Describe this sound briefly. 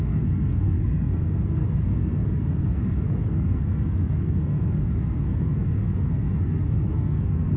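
Steady cabin rumble of a Boeing 737-900ER on final approach with its flaps extended, heard inside the cabin by a window seat: the CFM56-7B turbofan engines and the airflow over the fuselage and wing, with faint steady whining tones above the low roar.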